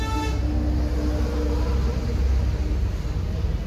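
A short vehicle horn toot right at the start, then a fainter steady tone held for about three seconds, over a steady low rumble.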